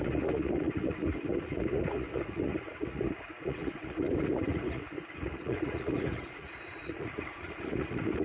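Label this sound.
wind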